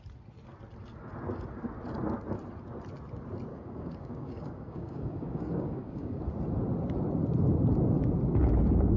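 Rolling thunder: a low rumble that builds steadily louder, then a sudden, louder clap near the end.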